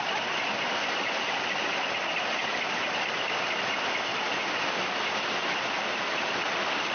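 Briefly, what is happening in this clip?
Parked trucks' diesel engines idling, a steady, unchanging running noise. A fast, regular high ticking and a thin steady whine run along with it.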